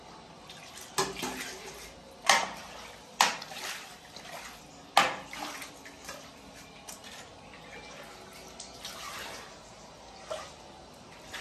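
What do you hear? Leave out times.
Water splashing and sloshing, broken by about half a dozen sharp knocks and clatters.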